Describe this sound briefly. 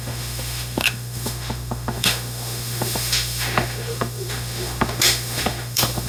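Scattered light clicks and taps over a steady low hum.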